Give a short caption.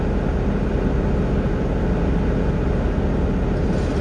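Vehicle engine idling steadily with a constant low rumble, heard from inside the cab.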